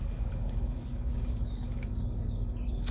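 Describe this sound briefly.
Scissors snipping green onion stalks.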